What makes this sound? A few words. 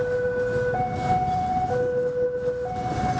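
level crossing alarm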